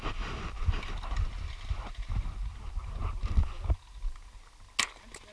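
Wind buffeting the camera's microphone in gusts, a heavy low rumble that dies away about three and a half seconds in. A single sharp crack follows about a second later.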